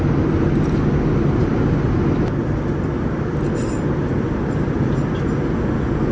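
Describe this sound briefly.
Steady in-flight cabin noise of a Boeing 787-9 airliner: an even low rumble of engines and airflow, with a few faint light clicks.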